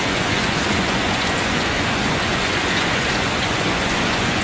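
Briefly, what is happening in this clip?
Steady rain falling, an even, unbroken hiss of drops on hard surfaces.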